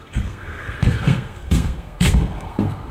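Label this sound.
footsteps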